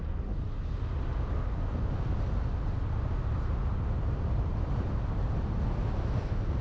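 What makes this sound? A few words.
wind noise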